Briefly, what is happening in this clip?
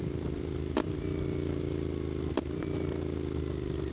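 Royal Enfield twin-cylinder motorcycle with a Red Rooster aftermarket exhaust, ridden hard.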